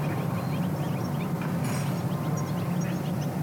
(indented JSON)
{
  "title": "Pod Lipą, Borsuki, Poland - (835d AB) Roosters in the morning",
  "date": "2021-08-21 07:20:00",
  "description": "Stereo recording of roosters calling in the morning.\nRecorded in AB stereo (17cm wide) with Sennheiser MKH8020 on Sound Devices MixPre6-II",
  "latitude": "52.28",
  "longitude": "23.10",
  "altitude": "129",
  "timezone": "Europe/Warsaw"
}